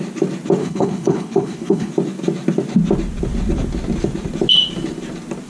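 The wire-feed drive mechanism of a Parkside PSGS 120 A1 MIG welder being worked by hand, giving a quick regular run of small clicks, about three a second. A low handling rumble follows, then a single short high metallic ping about four and a half seconds in.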